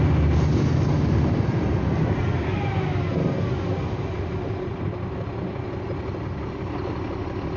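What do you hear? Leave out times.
On-board sound of a 2009 NABI 416.15 transit bus with a Caterpillar C13 diesel and ZF six-speed automatic.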